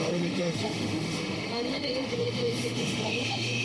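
People talking, with a steady high whine coming in under the voices about three seconds in.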